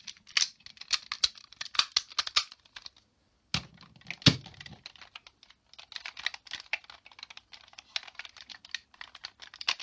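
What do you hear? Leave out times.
Hard plastic parts of a DX Zyuohger cube-animal combining robot toy clicking, rattling and snapping together as they are folded and joined by hand.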